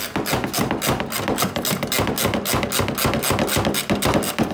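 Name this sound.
ratchet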